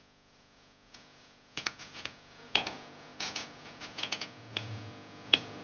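Scattered, irregular light clicks and taps from hands and tools working at the front driveshaft's transfer-case bolts under a Jeep Wrangler JL.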